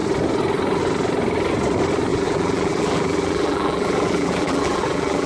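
Small motorcycle engine running steadily while being ridden, heard from the saddle: a steady drone whose pitch wavers slightly, over a haze of wind and trail noise.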